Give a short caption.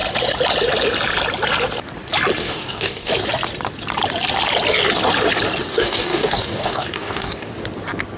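Cooking oil poured in a thin stream into an empty iron kadai, trickling and splashing onto the metal and pooling in the pan.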